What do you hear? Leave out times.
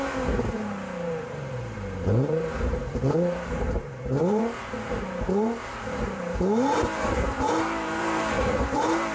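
The exhaust of a 2009 Infiniti M35's 3.5-litre V6, heard at the tailpipes as the parked car is revved again and again.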